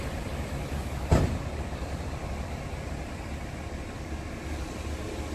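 Steady low rumble of a Scania R tractor unit idling, heard from inside its cab, with one sharp thump about a second in.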